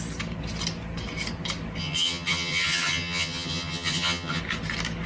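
Small irregular clicks and crinkles of plastic and cardboard packaging being handled: a clear plastic false-eyelash tray being worked out of its box.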